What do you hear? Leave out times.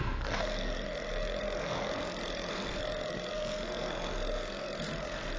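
Electric dog-grooming clipper running steadily while shaving a matted coat, a constant hum with a fixed pitch.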